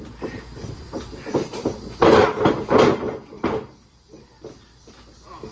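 Wrestlers' bodies bumping and thudding on a backyard wrestling ring's mat, with a cluster of loud slams about halfway through.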